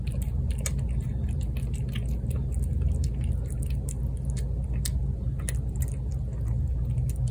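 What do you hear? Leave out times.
Cat chewing chunks of wet cat food off a plate: a run of short, irregular wet clicks and smacks, over a steady low hum.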